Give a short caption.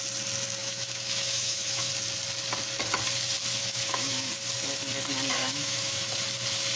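Chicken pieces sizzling steadily in hot oil in a nonstick pot, with scattered light clicks and a steady hum underneath.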